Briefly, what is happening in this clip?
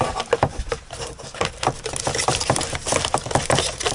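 A plastic duct adapter being worked up into the metal plenum of a Coleman Mach rooftop RV air conditioner: irregular light clicks, taps and scraping of plastic against metal and foil tape as it is pushed into place.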